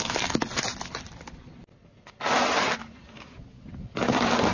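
Car tyre slowly crushing small plastic and candy objects on asphalt. A quick run of sharp cracks and snaps comes in the first second and a half, then two loud bursts of crunching about half a second each.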